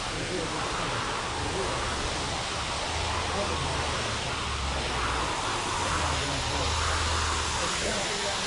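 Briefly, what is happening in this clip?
High-pressure spray wand jetting water onto a wet wool rug, a steady hiss that runs on without break.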